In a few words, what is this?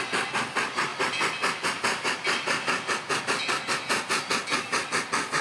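steam locomotive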